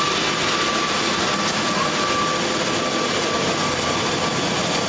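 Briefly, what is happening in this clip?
Trenitalia Intercity passenger coaches rolling past, a steady noise of wheels running on the rails.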